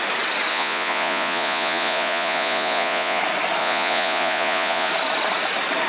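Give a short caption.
Steady forest ambience: an even hiss with a constant high-pitched insect drone and a faint lower hum, and no distinct calls.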